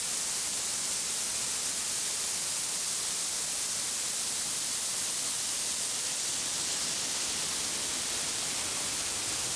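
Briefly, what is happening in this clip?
Waterfall.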